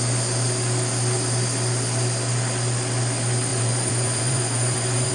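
Handheld gas torch burning with a steady hiss as its blue flame heats a copper wire connector to melt solder into it, over a strong steady low hum.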